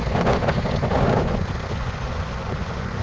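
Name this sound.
wind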